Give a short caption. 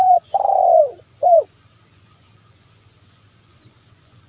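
Spotted dove cooing.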